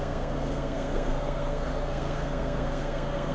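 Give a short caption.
Mercedes-Benz Citaro G C2 articulated bus idling at a standstill: a steady engine hum with a steady whine over it.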